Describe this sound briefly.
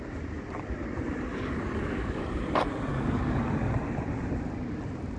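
Street ambience.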